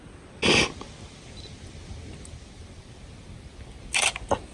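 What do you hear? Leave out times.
A person's short breathy nasal sounds close to the microphone: three quick sniffs.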